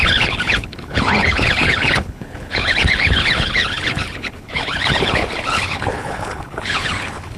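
A hooked largemouth bass being fought to the side of a boat: crackly splashing and reel noise in several spells, broken by short pauses.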